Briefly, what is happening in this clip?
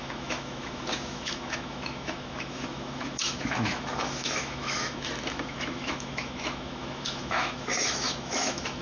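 Close-miked eating: chewing and scattered light clicks of chopsticks against dishes.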